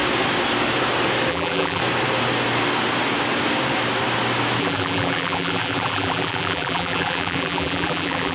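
Steady hum and hiss of a supermarket's refrigeration and ventilation equipment: an even hiss with a low machine hum underneath.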